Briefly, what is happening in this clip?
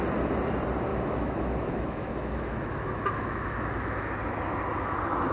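Steady outdoor ambient noise: an even rushing hiss with a low rumble underneath.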